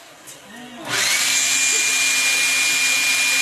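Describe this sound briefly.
Electric leaf blower, used as the dishwasher prototype's water-drying blower, switching off with its whine falling away.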